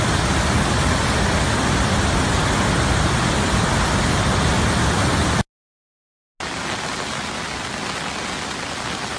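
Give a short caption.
Steady rain noise with a low rumble, heard from inside a car.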